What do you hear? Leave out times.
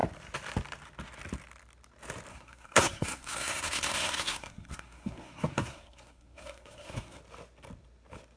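Glad Press'n Seal plastic wrap being handled: crinkling and rustling of the plastic sheet, with scattered clicks and taps from its cardboard box.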